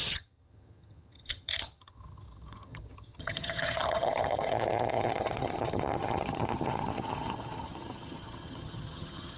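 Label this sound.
beer pour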